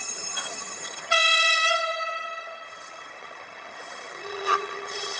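A single short train horn blast, about half a second long, about one and a half seconds in, over the fading noise of a departing train. A much fainter short tone sounds near the end.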